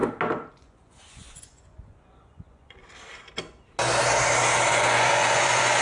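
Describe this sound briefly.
A few clicks and knocks as the aluminium guide rail is set on the plywood sheet.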